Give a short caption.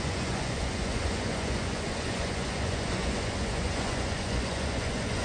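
Hardraw Force, a high single-drop waterfall, pouring into its plunge pool: a loud, steady rush of falling water.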